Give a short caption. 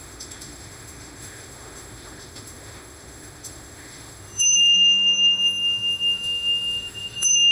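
Steady rain over a lake with scattered bird chirps.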